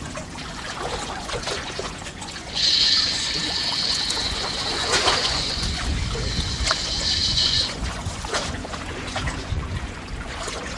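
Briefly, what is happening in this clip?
Seawater lapping and trickling among concrete tetrapods.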